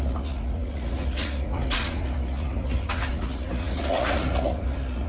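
Low steady hum with a few soft knocks and rustles of things being handled in a kitchen; the loudest is a short clunk about three and a half seconds in.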